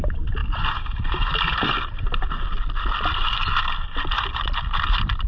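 Bay scallop shells clicking and clattering as they are shaken out of a mesh dive bag into a plastic bucket, over a steady rumble of wind on the microphone and water around the jet ski.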